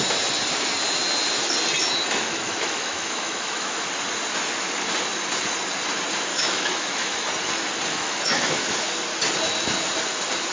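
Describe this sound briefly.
Bottle shrink-wrapping machine running.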